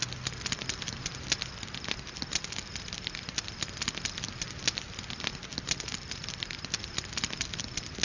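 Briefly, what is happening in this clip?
Small wood fire crackling, with a dense run of small snaps and pops.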